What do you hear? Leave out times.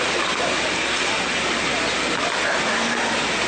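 Steady outdoor background noise with scattered light clicks and taps from a set of push-ups on wooden gymnastic rings and their straps.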